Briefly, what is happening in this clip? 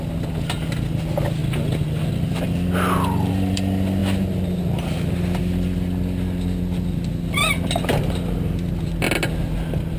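Distant idling engine of the tow aircraft: a steady low hum.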